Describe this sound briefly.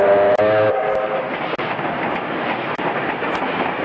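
Victorian Railways R class steam locomotive running with its train, a steady loud mix of exhaust and running noise.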